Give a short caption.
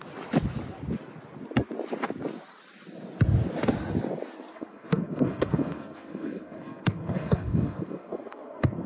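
A football being kicked again and again.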